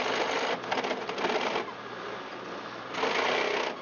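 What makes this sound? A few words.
reciprocating saw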